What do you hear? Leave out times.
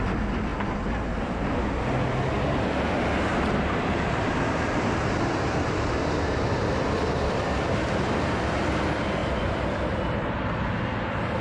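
Steady noise of a moving vehicle: an even, dense rush with a low hum underneath, unbroken throughout.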